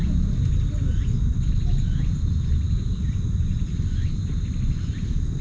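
Outdoor ambience: a steady low rumble with a steady high thin tone, and faint short falling chirps repeating about once a second.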